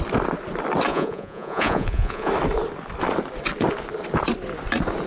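Footsteps on a loose rocky scree trail, with trekking-pole tips striking the stones: irregular sharp clicks and scrapes, several a second.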